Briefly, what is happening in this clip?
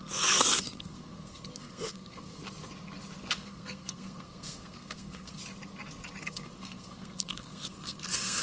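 Close-miked eating sounds: chewing sauce-dipped shabu-shabu beef and vegetables, with many small wet mouth clicks and a few louder noisy bursts.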